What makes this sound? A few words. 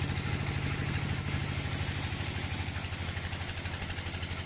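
bandsaw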